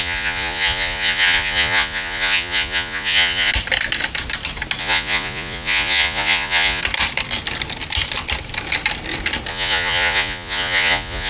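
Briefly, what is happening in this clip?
Hard plastic parts of a Zeta Toys ZA-05 Racket transforming robot figure clicking irregularly under the fingers as panels are pressed and tabbed into place.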